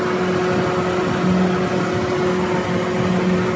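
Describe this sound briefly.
Compressed-air spray gun hissing steadily as it sprays wood finish.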